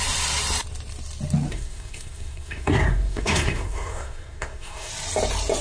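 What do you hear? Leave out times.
Onion-tomato tadka sizzling in a kadai as it is stirred with a metal spatula.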